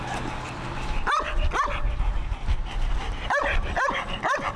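A dog barking in short sharp barks, two about a second in, then four in quick succession about half a second apart near the end. This is a protection-training dog barking at the decoy, the barking that is rewarded with the bite.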